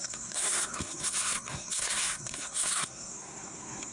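Several bursts of rustling, scraping noise over about two and a half seconds, from the camera being handled and moved, over a steady high chirring of crickets.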